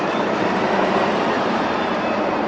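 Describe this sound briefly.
Jet aircraft engines running, a steady rushing noise with a faint high whine over it.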